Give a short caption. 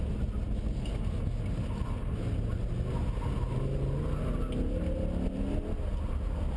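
2006 BMW M5's V10 engine heard from inside the cabin, revving up and dropping back repeatedly as the car is driven hard, with the tyres squealing again and again through the turns.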